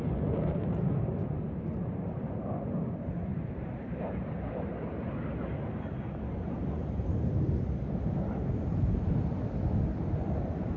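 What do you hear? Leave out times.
Jet aircraft engines: a steady low rumble that swells and eases slightly.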